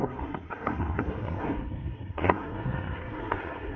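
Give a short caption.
Dirt jump bike riding down a dirt trail: tyres rumbling over packed dirt, with many short knocks and rattles from the bike over bumps.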